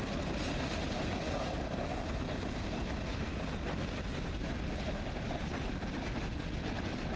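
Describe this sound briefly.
Freight train's covered hopper cars rolling past, a steady rumble and clatter of steel wheels on the rails.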